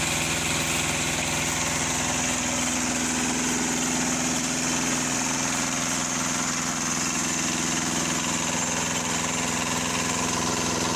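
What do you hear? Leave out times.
Yanmar Thermo King two-cylinder diesel engine running steadily, freshly started, belt-driving a Honda 4500 W generator head.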